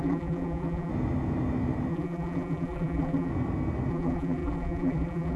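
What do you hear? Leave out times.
Airliner cabin noise from a window seat beside the wing: the steady drone of the turbofan engines and airflow in flight, loud and even, with faint steady whine tones over it.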